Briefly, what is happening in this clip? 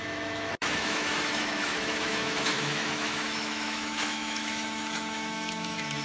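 Horizontal hydraulic paper baler running: a steady machine hum from its motor and pump, with several held tones over a noisy haze. The sound shifts abruptly a few times.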